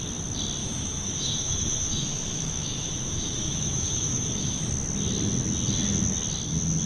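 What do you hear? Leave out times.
Evening insect chorus in summer woods: a steady high-pitched drone with a rapidly pulsing chirping just below it, over a low rumble.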